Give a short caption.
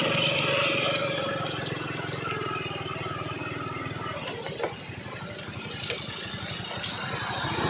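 Vehicle engines running on a road.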